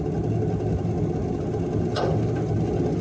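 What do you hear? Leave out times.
Boat's outboard motor idling steadily with a low, even rumble.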